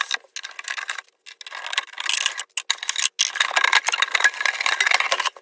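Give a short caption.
Sharp metallic clicks, rattles and scraping as a screwdriver takes out the case screws of a Sanyo Plus D45 cassette deck's wood-grain cabinet and the case is handled.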